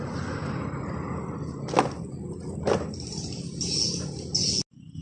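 Outdoor background rumble with two sharp knocks about a second apart. After an abrupt cut near the end, steady high-pitched insect chirring, typical of crickets.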